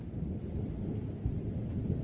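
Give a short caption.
Thunder during a thunderstorm.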